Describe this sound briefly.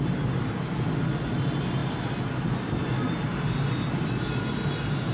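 Aerial firework shells bursting in quick succession, their booms merging into a continuous rumble.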